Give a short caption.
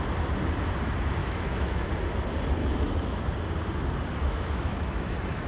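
Airbus A380-841's four Rolls-Royce Trent 900 turbofans running at low thrust as the jet taxis, a steady jet rumble and hiss.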